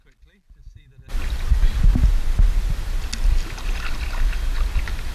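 Kayak paddling: water splashing and sloshing, with scattered knocks of paddle and hull and a low rumble on the microphone. It starts suddenly about a second in, after a faint voice.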